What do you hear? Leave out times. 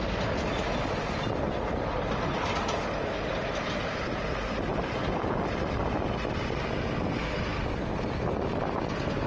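Freightliner FL80 dump truck driving slowly with its diesel engine running steadily and tyres rolling over gravel.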